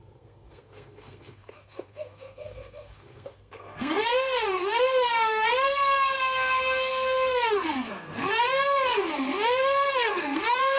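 Small 30 mm electric ducted fan on a model plane, whining loudly from about three and a half seconds in, its pitch dipping and rising several times as the throttle is worked. Faint ticking comes before it.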